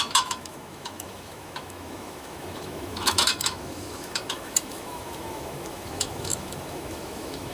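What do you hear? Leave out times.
Scattered small metallic clicks and taps as a replacement carburetor, its gasket and mounting bolts are handled and fitted onto a Tecumseh 3.5 hp small engine.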